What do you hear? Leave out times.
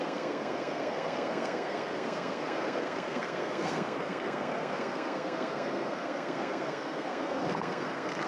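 A shallow riffle of a small trout river runs steadily over stones.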